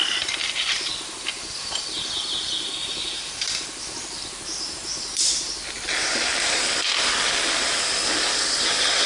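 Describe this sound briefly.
A few sharp clicks and knocks.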